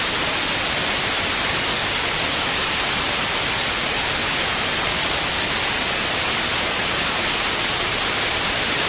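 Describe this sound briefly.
Steady white noise, an even hiss brightest in the high treble, played as a sleep aid for a newborn.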